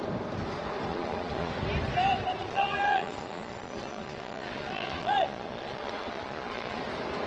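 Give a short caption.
Outdoor street noise with wind buffeting the microphone as the camera moves.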